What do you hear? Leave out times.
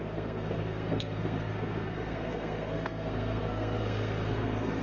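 Crawler excavator's diesel engine running steadily under load.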